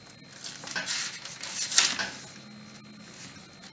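Soft rustling of paper being handled, like book pages being turned, in a few brief rustles with the loudest about two seconds in.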